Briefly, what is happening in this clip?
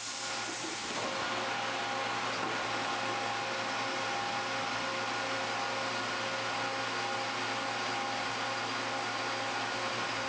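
Niigata HN100B horizontal machining center's pallet pool running, a steady mechanical hum with several steady whines as a pallet is shuttled along its track.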